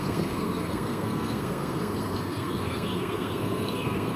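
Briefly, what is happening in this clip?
Open-water ambience: many faint bird chirps over a steady low background hum.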